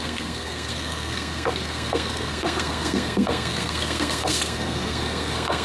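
A chef's knife chopping boiled pork offal on a plastic cutting board: irregular sharp knocks as the blade strikes the board, over a steady low hum.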